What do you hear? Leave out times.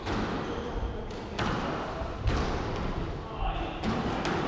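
A squash rally: the ball struck by rackets and smacking off the walls of the court in a fast, irregular series of sharp hits with a hall-like echo, mixed with short high squeaks of shoe soles on the wooden floor.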